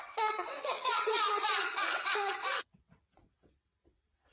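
A young girl laughing high-pitched and loud, cutting off suddenly about two and a half seconds in, followed by near silence.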